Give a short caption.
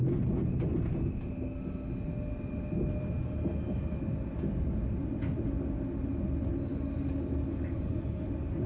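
Interior of a Stadler FLIRT electric train pulling out of a station.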